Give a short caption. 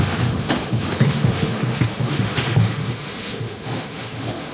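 A duster wiping marker writing off a whiteboard in irregular rubbing strokes.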